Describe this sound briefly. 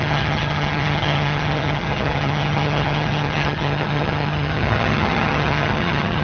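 Cummins ISM 10.8-litre inline-six turbo diesel running steadily to drive the Terex crane's hydraulics through the PTO.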